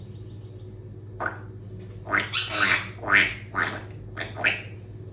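African grey parrot vocalizing: one short call a little before one and a half seconds in, then a quick run of about six chattering calls with sliding pitch over the next few seconds.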